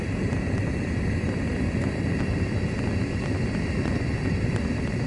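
Gas burner flame burning with a steady, low rushing rumble.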